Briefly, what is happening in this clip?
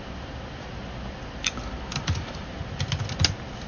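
Computer keyboard and mouse clicks.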